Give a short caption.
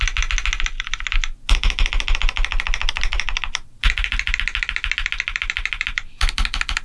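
Fast typing on a polycarbonate KBDFans D65 mechanical keyboard with modified Creampacas switches (JWK bottom housings), a polycarbonate plate and NK BOW keycaps.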